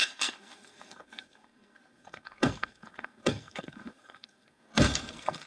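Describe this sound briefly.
Dry firewood being broken up.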